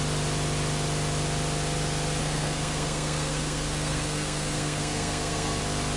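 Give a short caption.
Steady electrical mains hum with tape hiss, unchanging throughout, with no other sound: the empty soundtrack of a silent film transfer.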